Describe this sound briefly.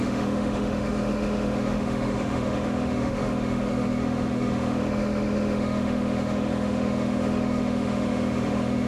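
Suzuki 2.5 hp outboard motor on a 20-foot boat running steadily under way at a constant speed.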